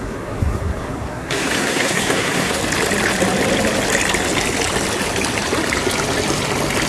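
Fountain water splashing and trickling steadily, starting abruptly about one and a half seconds in. Before that there is only a faint low background rumble.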